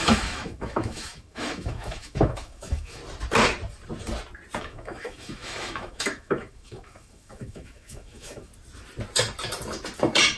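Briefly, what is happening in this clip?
Plywood strips being handled on a miter saw bench: scattered wooden knocks and clatter as pieces are set down and shifted.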